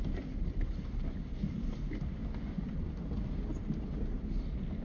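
Low, muffled rumble of background noise with a few faint knocks, cutting off abruptly near the end.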